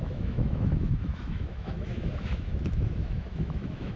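Wind buffeting the camera microphone, a low, uneven rumble that rises and falls throughout.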